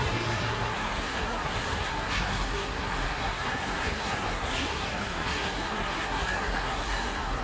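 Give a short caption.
Freight wagons rolling past at close range, a steady clatter of wheels on rail.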